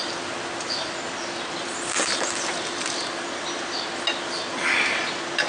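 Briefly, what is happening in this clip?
Metal hand tools clinking, a socket and bar being readied for the axle nut.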